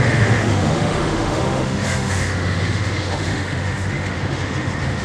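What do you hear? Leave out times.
A steady low engine rumble with a high whine that comes and goes.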